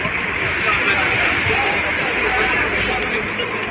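Indistinct distant voices, several at once, over a steady outdoor background noise.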